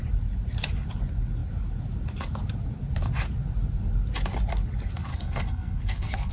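Tarot cards being slid and flicked one at a time from one stack to the other in the hands: faint, irregular soft clicks of card stock, roughly one or two a second, over a low steady hum.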